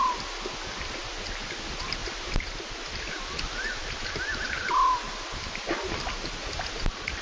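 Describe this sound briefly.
Night bush ambience at a waterhole.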